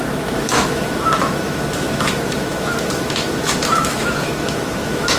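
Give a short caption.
Rubik's cubes being twisted quickly by hand: irregular sharp plastic clicks as the layers turn.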